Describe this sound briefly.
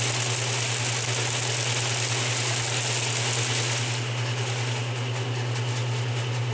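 Restored 1978 Maytag LA806 top-load washer running its cycle: a steady low motor hum under a broad hiss.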